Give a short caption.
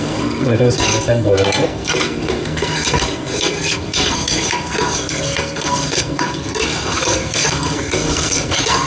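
A stirring utensil working a spice masala frying in hot oil in a pot: a soft sizzle.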